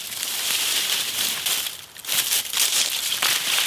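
Dry fallen leaves crunching and rustling under footsteps and as sticks are gathered from the leaf litter, with a few sharper cracks along the way.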